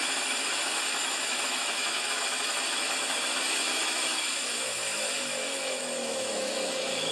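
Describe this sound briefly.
Husqvarna snow thrower's two-stroke engine running steadily at a fast governed speed, set to about 3800 rpm after a governor adjustment, and sounding healthy.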